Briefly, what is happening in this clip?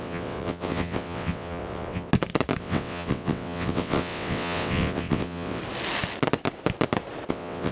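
Fireworks display: aerial shells and firecrackers going off in a rapid, irregular string of sharp bangs and pops, some in quick clusters, with stretches of hiss between them.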